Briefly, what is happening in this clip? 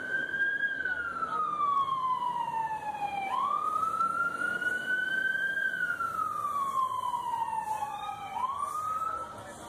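Emergency vehicle siren wailing.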